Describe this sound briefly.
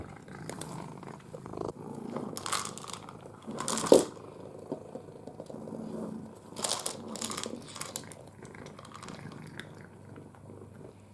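A hard plastic ball feeder nosed and pawed across a laminate floor by a cat, rolling and knocking, with a few sharp knocks and short rattles scattered through.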